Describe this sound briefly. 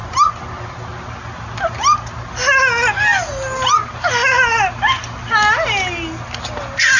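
Toddlers babbling and squealing wordlessly.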